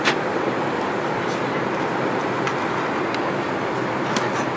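Steady cabin noise of an Airbus A380 airliner, with a few light plastic clicks as a pair of headphones is handled, the sharpest near the end.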